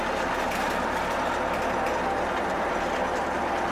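Fortschritt E303 self-propelled mower's diesel engine running steadily under way, heard from inside the cab along with the machine's mechanical noise.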